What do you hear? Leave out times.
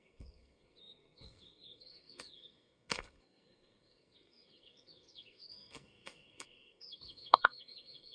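A small bird chirping and singing faintly in short high notes and quick slurs, ending in a rapid trill of repeated notes.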